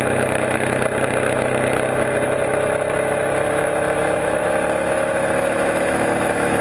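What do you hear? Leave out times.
Motorcycle engine running steadily at cruising speed, heard from the rider's own bike.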